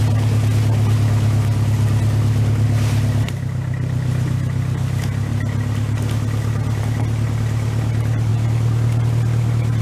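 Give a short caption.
Massey Ferguson tractor engine running steadily under load while skidding a bundle of ash logs, its note holding at an even pitch.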